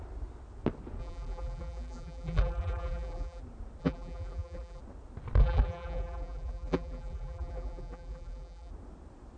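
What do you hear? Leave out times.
Aerial fireworks shells being fired from their mortars.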